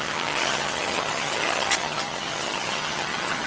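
Steady whir of electric machinery with a low hum, and a few crinkles of plastic bags being handled.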